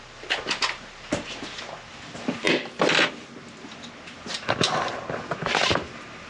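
Scattered clicks and knocks of tools and parts being handled at a key-cutting bench, the sharpest knock about two and a half seconds in.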